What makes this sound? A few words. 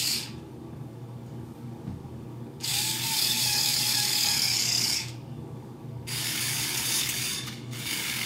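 toy motor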